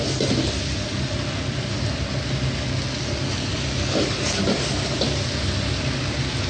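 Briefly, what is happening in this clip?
Steady low roar of a kitchen exhaust fan under onions sizzling in a wok, with a few clinks and scrapes of a metal ladle against the wok as the vegetables are stir-fried.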